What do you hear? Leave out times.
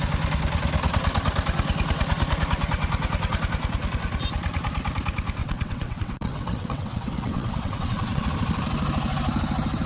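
The 24-horsepower single-cylinder diesel engine of a three-wheeled công nông truck, loaded with sand, running under way with rapid, even firing pulses.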